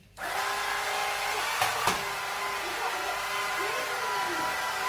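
Cordless electric floor sweeper switched on about half a second in, its small motor then running steadily with a whine and a hiss.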